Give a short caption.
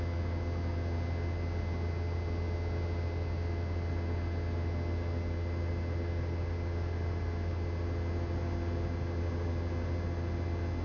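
Boeing 717's rear-mounted Rolls-Royce BR715 turbofan engines running in flight, heard from a cabin seat right beside them: a loud, steady drone with a deep hum and a few constant higher tones.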